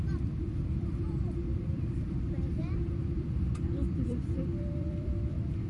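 Steady low rumble of an airliner inside the cabin as it rolls along the ground, its engines and wheels making an even drone with a constant hum, under faint passenger voices.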